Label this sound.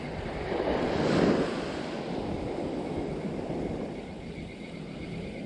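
ocean surf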